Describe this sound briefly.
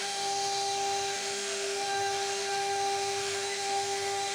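CNC router spindle running at speed while its carving bit cuts a relief pattern into a wooden panel: a steady whine with the hiss of the cut, and a higher tone that comes and goes.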